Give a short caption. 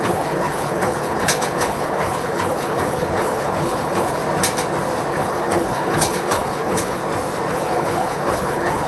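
A treadmill runs under a runner: the belt and motor make a steady rumble, with rhythmic footfalls landing on the deck.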